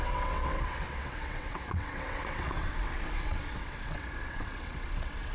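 Small motorcycle's engine running at low speed, with a steady low rumble of wind on the helmet-camera microphone and a single sharp click about one and a half seconds in.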